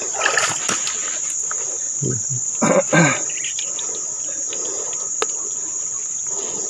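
Insects shrilling in a steady high-pitched drone, with a single sharp click about half a second in and a short vocal sound a little past the middle.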